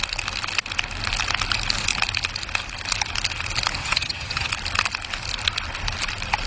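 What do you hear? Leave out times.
Rain striking the camera and its microphone on a moving motorcycle: a dense, continuous crackle of sharp clicks over a low rumble of wind and engine.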